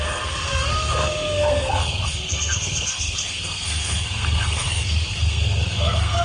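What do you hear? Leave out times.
Distant roosters crowing several times, faint, over a steady high hiss.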